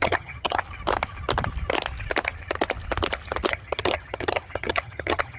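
Sharp hand claps, irregular and several a second, echoing off the stepped stone walls of an open plaza, over a steady low rumble.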